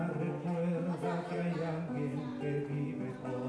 Poble Sec, Barcelona, Espagne - station Paral-lel chanteur
chanteur dans couloir de métro